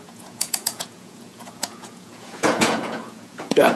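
Mode dial of a Canon T3i DSLR clicking through its detents as it is turned to manual mode: four quick clicks about half a second in and one more a second later. A short rustle of the camera being handled follows near the end.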